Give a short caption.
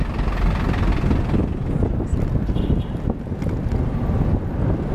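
City street traffic noise mixed with wind rushing over the microphone of a GoPro riding on a moving bicycle, a continuous, uneven rumble.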